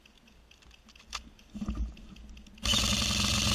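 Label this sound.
airsoft gun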